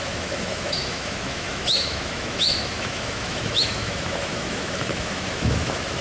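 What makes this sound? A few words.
outdoor ambience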